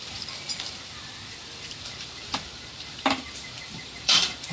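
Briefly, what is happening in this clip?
Clear plastic bag crinkling in a person's hands.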